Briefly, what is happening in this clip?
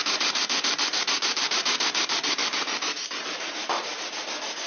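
Spirit box scanning through radio frequencies and played through a small JBL portable speaker.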